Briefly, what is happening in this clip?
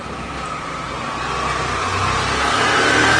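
Beer poured from a glass bottle into a glass baking dish: a steady splashing pour with fizzing foam and a low gurgling tone from the bottle.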